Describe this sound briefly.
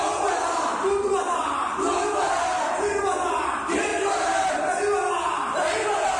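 A group of male voices chanting and shouting together, a short call repeated over and over in a steady rhythm as they dance.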